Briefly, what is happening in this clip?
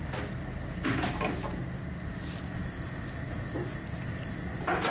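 Wooden spoon stirring turnip and spinach curry in a nonstick pot, scraping and knocking against the pot at irregular moments over a steady low hum.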